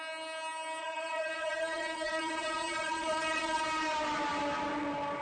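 Passing train locomotive sounding its horn in one long unbroken blast at speed. The horn's pitch drops about three and a half seconds in as the locomotive goes by, and the rush of the train grows under it.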